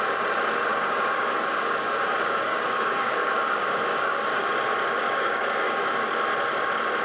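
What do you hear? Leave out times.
Lodge and Shipley metal lathe running under power through a threading pass.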